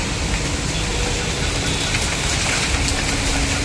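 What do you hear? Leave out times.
Monsoon rain falling steadily, a dense even hiss, with faint low humming tones underneath now and then.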